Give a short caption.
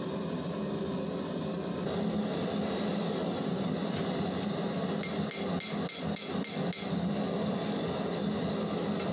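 Propane gas forge burner running with a steady roar.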